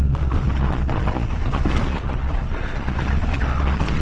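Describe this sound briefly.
Enduro mountain bike ridden fast down a rough forest trail. Constant wind buffets the microphone, tyres rumble over dirt, and the bike rattles with frequent sharp knocks as it hits roots and rocks.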